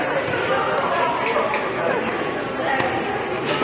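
Indistinct chatter of many voices echoing in a large hall, with no single loud event.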